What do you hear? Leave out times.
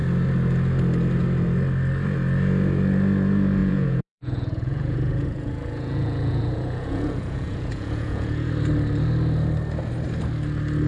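Motorcycle engine running while being ridden.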